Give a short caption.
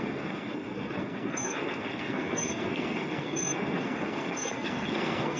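Race start timer counting down.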